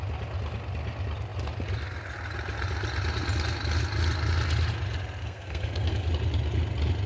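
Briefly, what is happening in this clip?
Engine of a small off-road vehicle running steadily as it drives over rough ground, heard from the seat, with a couple of sharp knocks from bumps.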